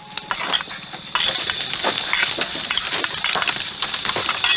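Scattered sharp clicks and crackles, like brush and twigs snapping in the dark woods, over a faint steady high tone.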